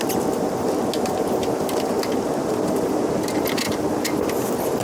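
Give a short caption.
Camp setup gear being handled beside a travel trailer.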